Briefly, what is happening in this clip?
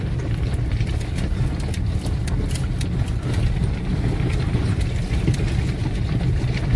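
A vehicle rolling slowly over loose river gravel, heard from inside the cabin: a steady low rumble of engine and tyres, with stones crackling and ticking under the wheels.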